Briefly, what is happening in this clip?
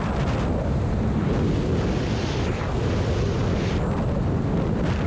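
Wind rushing and buffeting over the microphone of a snowmobile moving at trail speed, mixed with the sled's engine and track noise.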